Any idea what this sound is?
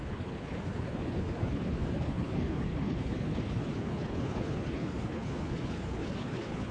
Soundscapes > Other
Puerto ventanas mar y termoelectricas
360 degrees soundscape of Puerto Ventanas, next to the sea with a thermoelectric plant.
america, Chile, field, Machinery, recording, Sea, south, Valparaiso